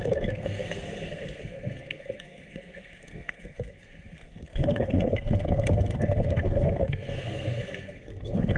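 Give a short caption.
Scuba diver breathing through a regulator underwater: long bubbling exhales alternate with short hissing inhales, about five breaths.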